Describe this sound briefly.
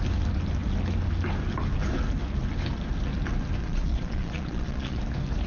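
Close-miked eating of crab in spicy sauce: a steady wet crackle with scattered small cracks and clicks as the shell is pulled apart and the meat is chewed, over a low hum.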